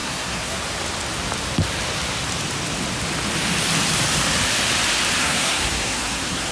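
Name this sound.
rain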